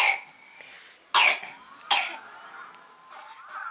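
A baby coughing: two quick coughs at the start, then two more a bit under a second apart.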